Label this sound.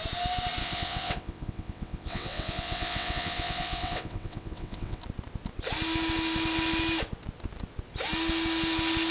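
cordless drill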